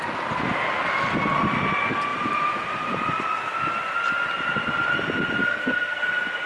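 Boeing 757's jet engines whining as they spool up for takeoff, the whine rising steadily in pitch, with an uneven low rumble underneath.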